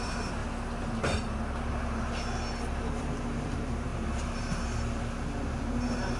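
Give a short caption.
Diesel engine of a 2001 New Flyer D40LF transit bus idling while the bus stands still, heard from inside the cabin as a steady low rumble with a constant hum.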